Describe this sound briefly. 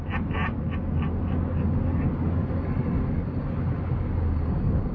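Steady road and engine noise heard from inside a car driving on an asphalt road.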